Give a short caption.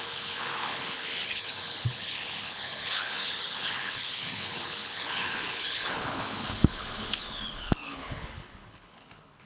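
Numatic James vacuum cleaner switched on: the motor runs up at once and holds a steady rushing hiss of air while the floor tool is worked over carpet.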